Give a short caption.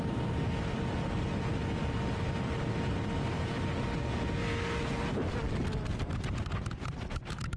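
Suzuki GSX-R1000R's inline-four held steady at full throttle in sixth gear at about 320 km/h, with a loud rush of wind.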